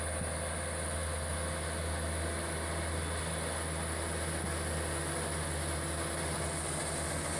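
Mitsubishi Canter light truck's diesel engine pulling up a hill climb: a steady low drone that grows a little louder and starts to throb near the end as the truck draws close.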